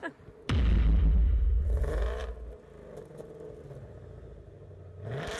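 Car engine sound that comes in suddenly, loud and deep, about a second in, drops back after a couple of seconds to a lower steady running sound, then revs with rising pitch near the end.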